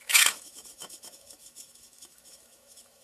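A 3D-printed plastic spinning top with articulated arms is twisted and released onto a tile floor, with a short, sharp scrape about half a second in. It then spins with a faint, scratchy rubbing and ticking of its point on the tile.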